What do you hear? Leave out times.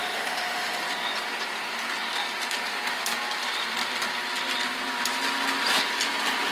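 Model freight train running on the layout's track: a steady hiss of wheels rolling on rail with a faint thin whine, broken by scattered sharp clicks.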